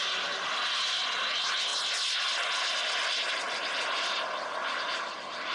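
RC model T-33's miniature turbine jet engine running at takeoff power as the model rolls down the runway and lifts off: a loud, steady jet rush with a high whine.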